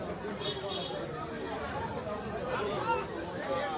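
Several people talking over one another, a babble of voices with no single speaker standing out.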